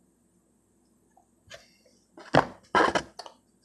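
Handling of plastic toploaded trading cards: a few faint clicks, then two short, louder clattering rustles about two and a half and three seconds in, as cards in rigid plastic holders are moved and set down.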